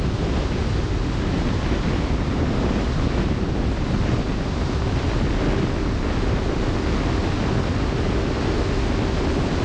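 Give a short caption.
Steady wind buffeting the microphone over the rush of open-sea waves: a constant noise heavy in the low end.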